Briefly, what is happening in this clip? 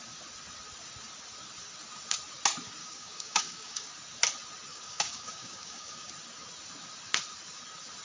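Machete chopping, a series of about twenty sharp, short knocks at irregular intervals, some in quick pairs, over a steady hiss.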